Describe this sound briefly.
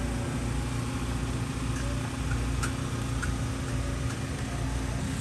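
A steady low engine hum runs throughout, under a few sharp knocks of a cleaver chopping spring rolls on a wooden board.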